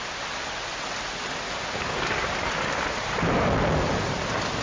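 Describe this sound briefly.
Steady rain with thunder.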